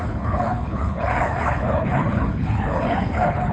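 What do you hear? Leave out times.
A dog vocalizing on and off over a steady low rumble.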